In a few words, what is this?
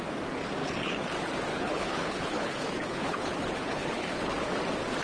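ocean waves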